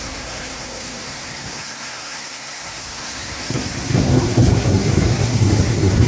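Steady rain hiss, then a long low rumble of thunder that starts suddenly about three and a half seconds in and stays loud.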